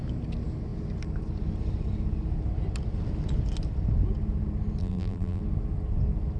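Fishing boat's engine running steadily, a low rumble with a constant hum, with a few light clicks over it.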